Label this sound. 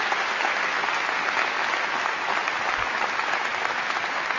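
applause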